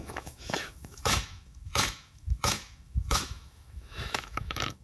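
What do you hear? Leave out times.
A small tablet in a hard case being struck against concrete pavement.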